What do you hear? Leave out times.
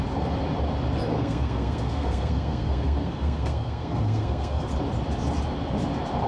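JR Shikoku 8000 series electric train running at speed, heard inside the passenger car: a steady low rumble of wheels on rail and running gear, with occasional faint clicks.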